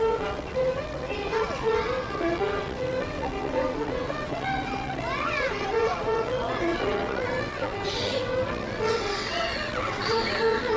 Millstream, Salisbury, UK - 010 Busker, birds, passersby
10 January 2017